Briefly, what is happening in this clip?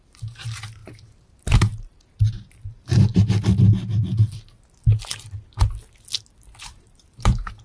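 A knife cutting up a sea bass for sashimi: a run of irregular crisp crunches and knocks as the blade goes through the fish and strikes the board.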